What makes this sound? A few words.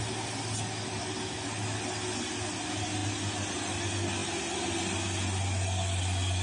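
truck engine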